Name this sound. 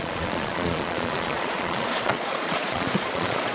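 river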